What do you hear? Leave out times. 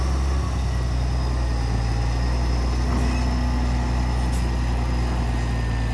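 A heavy construction machine's diesel engine running loud and steady close by.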